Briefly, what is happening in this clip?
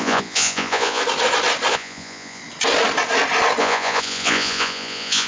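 Kitchen knife cutting cleaned cow tripe (shaki) on a wooden chopping board: irregular knocks of the blade on the board with soft scraping between the strokes.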